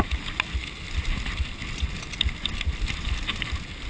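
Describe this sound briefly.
Mountain bike rolling down a dirt singletrack: tyres rumbling steadily over the ground, with wind buffeting the microphone.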